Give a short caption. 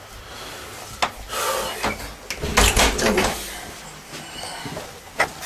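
Handling noise from a handheld camcorder being carried through a doorway.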